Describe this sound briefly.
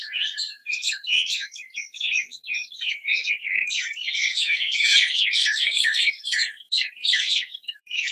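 Many small birds chirping and twittering in a dense, continuous chorus.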